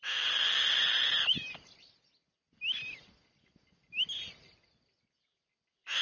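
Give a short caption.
White-tailed kite calls.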